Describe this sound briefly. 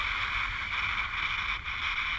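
Snow hissing and scraping under a rider sliding downhill, the noise swelling and easing over and over.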